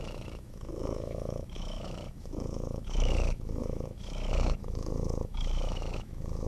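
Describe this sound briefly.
Ginger Cornish Rex cat purring loudly, the purr swelling and easing over and over as it breathes in and out.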